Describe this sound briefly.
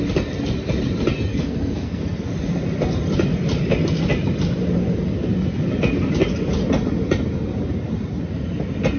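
Passenger coaches of a steam-hauled heritage train rolling past close by: a steady rumble with the wheels clicking over rail joints.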